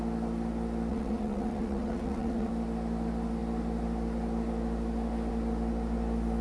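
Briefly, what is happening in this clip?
Steady low electrical hum with faint hiss, unchanging throughout: the background noise of the recording, with no other sound.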